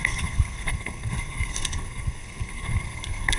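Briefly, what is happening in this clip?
Mountain bike clattering over a rough dirt trail: irregular clicks and rattles from the chain and frame, with heavy thumps as the wheels hit bumps.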